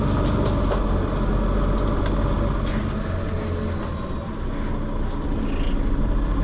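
Mercedes-Benz Citaro Facelift city bus engine running with a steady low rumble, with a couple of short knocks near the start.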